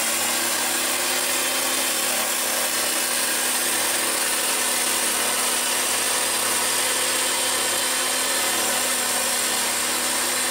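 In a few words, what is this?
pipe threading machine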